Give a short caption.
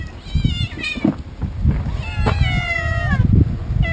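Several hungry cats meowing insistently to be fed.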